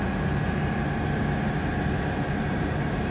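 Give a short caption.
Steady machinery hum and noise of a steel fabrication shop, with a few faint steady whining tones. It grows louder.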